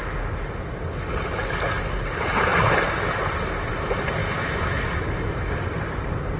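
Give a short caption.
Waves of open water washing in, rising and falling in four swells over a steady rush.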